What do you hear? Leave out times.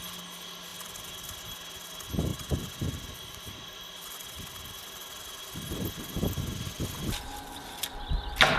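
Cutting by hand into the base of a hard bay tree trunk: faint, irregular cutting strokes that grow louder.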